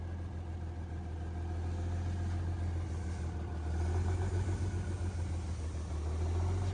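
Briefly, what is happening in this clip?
Diesel engine of a Plymouth switcher locomotive running steadily, its sound swelling and easing several times as a board is held over the air intake to starve it of air and stop it. The board is not sealing the intake, so the engine keeps running.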